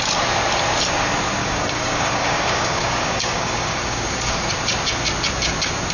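Light metallic clicks of cap screws, nuts and washers being fastened by hand to an air spring control board's steel brackets: a few scattered ticks, then a quick run of about five clicks a second near the end.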